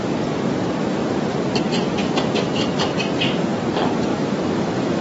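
Whisked eggs being poured from a bowl into a frying pan: a run of faint light ticks about one and a half seconds in, over a soft steady hiss.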